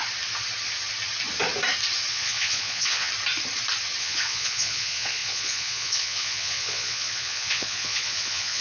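Garlic cloves frying in hot oil in a kadhai: a steady sizzle with scattered pops and crackles, loudest about two seconds in. This is the tempering stage, with the garlic frying until it turns light golden.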